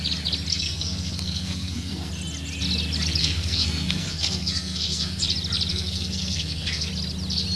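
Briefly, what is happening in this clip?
Songbirds chirping and singing in short, high phrases.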